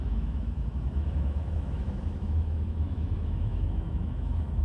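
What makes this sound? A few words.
bus engine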